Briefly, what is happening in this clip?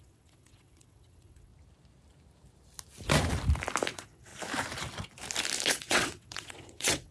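Hands squeezing, stretching and folding glossy slime.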